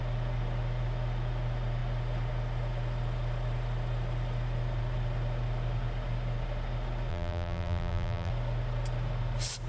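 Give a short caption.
Metal lathe running steadily with a low motor hum as it turns a stack of thin metal spacers.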